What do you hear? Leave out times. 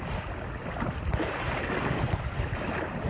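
Fast-moving floodwater rushing across a street: a steady rush of water, with wind buffeting the phone's microphone.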